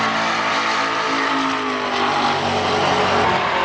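Muscle-car engines running loudly in a drag race, their pitch gliding down and back up several times as they rev.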